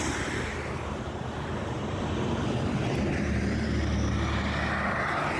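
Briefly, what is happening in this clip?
Jet airliner engines.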